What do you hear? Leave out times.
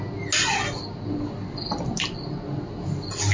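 Thick curry being served into a glass bowl: a few sharp clinks against the glass and soft wet drips.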